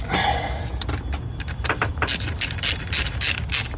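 Socket ratchet wrench clicking as a radiator hose clamp is tightened. A regular run of about four clicks a second starts about two seconds in.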